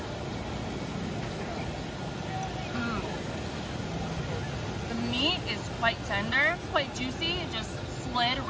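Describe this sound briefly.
Busy street ambience: a steady rumble of traffic with scattered voices of passers-by talking in the background.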